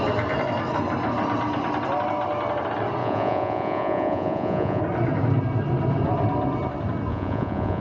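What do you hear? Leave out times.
Expedition Everest roller coaster train running along its steel track, a steady rumble of wheels on the rails.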